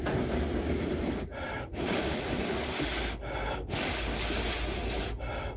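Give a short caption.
A man huffing air hard in and out through his mouth, long breaths one after another, to cool a mouthful of food that is too hot.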